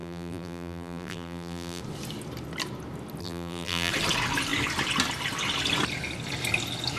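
Water dripping and splashing as a wet cat is bathed in a plastic tub. About halfway through it turns louder and denser: wet rubbing of hands working shampoo lather into the cat's fur.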